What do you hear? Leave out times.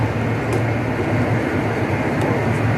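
Electric heat gun running: a steady blowing noise from its fan motor with a low hum.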